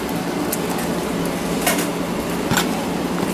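A hand working in a mixing bowl of flour and egg batter, giving two sharp clicks against the bowl, about halfway through and again a second later, over a steady hiss and low hum.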